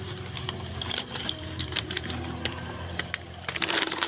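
Irregular clicks and crackles of thin clear plastic food trays being handled, denser near the end, over a steady low hum.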